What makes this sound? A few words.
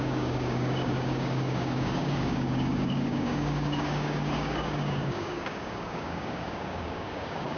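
traffic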